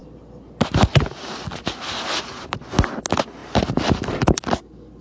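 Handling noise close to the microphone of the recording phone: a dense run of loud knocks and rustling. It starts suddenly about a second in and stops sharply near the end.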